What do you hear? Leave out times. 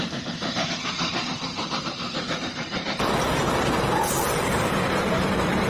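Model trains running on a layout. A steady hissing, steam-like running sound comes first.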